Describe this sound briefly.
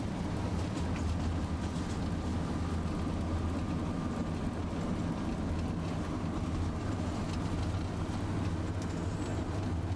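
TU7 narrow-gauge diesel locomotive's V12 diesel engine running steadily under load, heard from inside the cab, with the rumble and clatter of the wheels on the track as the loaded train rolls along.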